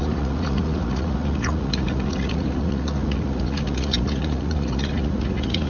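Close-up chewing and mouth sounds of someone eating steamed mussels, with scattered small clicks as the mussel shells are handled, over a steady low hum.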